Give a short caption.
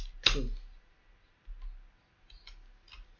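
Computer keyboard keystrokes.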